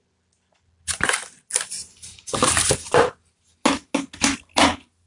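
Thin plastic packaging bag crinkling and rustling in a string of short bursts as it is handled, starting about a second in.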